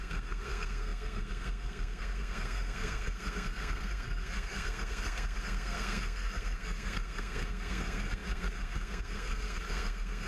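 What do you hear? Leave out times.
Wind buffeting the microphone of a motorcycle onboard camera, over a Kawasaki Versys 650's parallel-twin engine running at a steady road speed. The rumble and rush stay level throughout, with no gear changes or sharp revving standing out.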